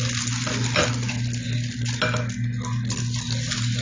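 Aluminium foil crinkling and rustling as it is pulled off a glass baking dish, with two sharp clicks, about a second in and just after two seconds.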